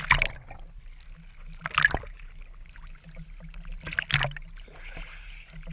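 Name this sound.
sea waves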